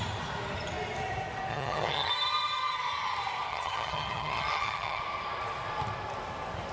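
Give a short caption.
Volleyball play in a reverberant sports hall: several sharp smacks of the ball being struck, with players' voices calling out.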